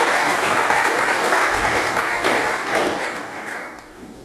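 Audience applauding, a dense clapping that dies away about two and a half to three and a half seconds in.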